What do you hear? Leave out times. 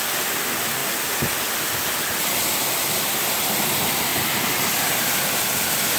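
Waterfall pouring down a rock face, a loud steady rush of falling water heard close to the falls.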